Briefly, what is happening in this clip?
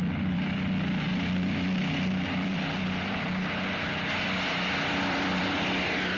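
Avro Lancaster bomber's four piston engines running in a steady drone.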